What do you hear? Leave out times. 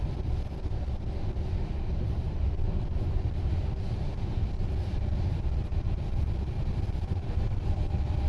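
Tobu 50070 series commuter train running, heard from inside the car: a steady rumble of wheels on rail.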